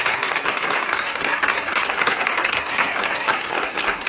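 Audience standing and applauding: dense, steady clapping of many hands from a large crowd, a standing ovation.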